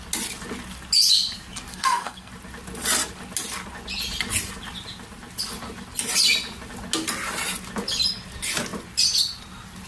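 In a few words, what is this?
spatula stirring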